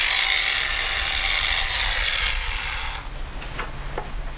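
Stick welding arc on a 6010 rod crackling and hissing, breaking off about two and a half seconds in. A low hum and a few light clicks follow.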